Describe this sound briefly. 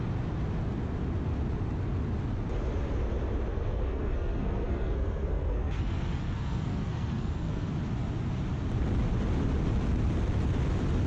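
Soyuz-2.1a rocket engines firing at liftoff: a loud, continuous rushing rumble strongest in the low range.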